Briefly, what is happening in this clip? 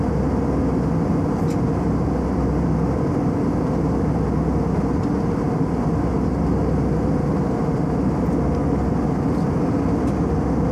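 Steady drone of a jet airliner's engines and airflow as heard inside the passenger cabin in flight.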